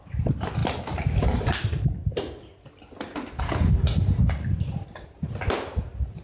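Handling noise close to the microphone: rustling from a knit work glove with scattered clicks, knocks and low thumps. Two sharp clicks stand out, about two seconds in and just before six seconds.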